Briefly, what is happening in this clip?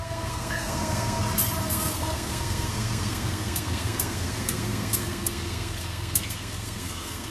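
Double-stack intermodal freight train rolling past, its wheels clacking over the rails.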